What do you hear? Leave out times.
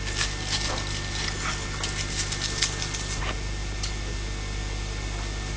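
Steady low electrical hum on the recording.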